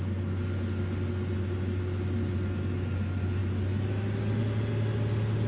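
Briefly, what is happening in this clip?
Boom truck crane's engine running steadily.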